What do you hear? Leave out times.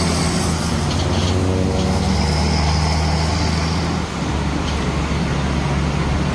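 Road traffic heard from a moving vehicle: a steady, loud engine drone and road noise.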